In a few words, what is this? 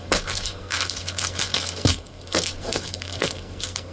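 cat toy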